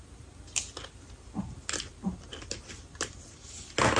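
Small flexible tripod with foam-covered legs being handled, its plastic mount head turned by hand: faint scattered clicks and taps, then one louder click near the end.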